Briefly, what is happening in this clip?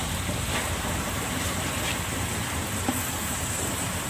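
A wok sizzling with a steady hiss as Chinese cabbage leaves cook in a shallow tomato-chilli sauce, with a few knocks of a metal spatula against the wok.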